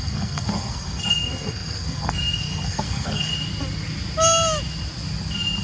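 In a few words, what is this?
monkey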